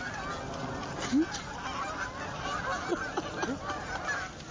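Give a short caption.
A large flock of Canada geese honking together, many overlapping calls, as the flock is flushed and takes off; the chorus grows slowly fainter. A few brief, sharp louder sounds stand out over it.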